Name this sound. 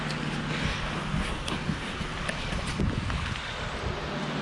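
plastic packaging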